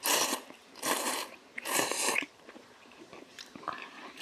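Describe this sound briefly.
Noodle slurping.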